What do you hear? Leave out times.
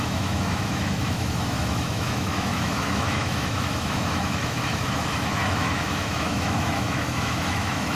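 Engine-driven concrete mixer running steadily.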